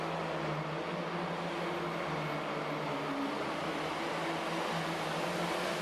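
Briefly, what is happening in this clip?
International 1086 Super Farm pulling tractor's turbocharged diesel engine running flat out under load as it drags the pulling sled. The sound is steady and loud, with a pitch that wavers a little.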